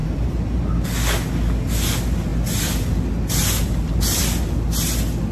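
Straw broom sweeping leaves and grit across bare dirt: six brisk swishes, roughly one every three-quarters of a second, starting a little over half a second in.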